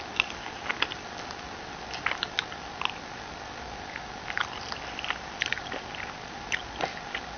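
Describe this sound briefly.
A toddler biting and chewing cooked corn on the cob, gnawing the kernels off the cob: irregular small crunches, smacks and mouth clicks.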